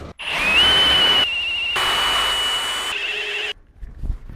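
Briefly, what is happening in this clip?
Cordless drill running in a series of short bursts.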